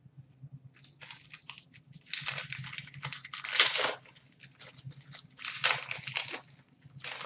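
Trading-card pack wrapper crinkling and tearing as it is pulled open by hand, in a run of rustling handling noises, loudest about three and a half seconds in.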